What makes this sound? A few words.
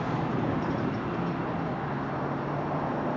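diesel locomotive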